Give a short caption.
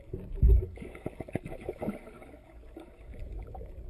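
Muffled underwater noise heard from inside a sealed GoPro dive housing.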